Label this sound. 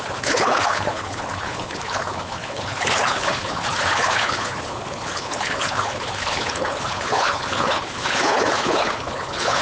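waves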